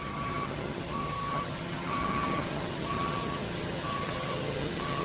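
Wheel loader's reversing alarm beeping about once a second, six half-second beeps, as the machine backs up. Under it, the loader's diesel engine runs steadily.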